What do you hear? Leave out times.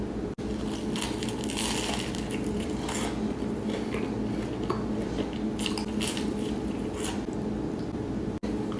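Close-up eating sounds: bites and chewing of a sauce-covered fried chicken sandwich and chicken finger, with wet squishy sauce sounds and scattered crisp clicks over a steady low hum.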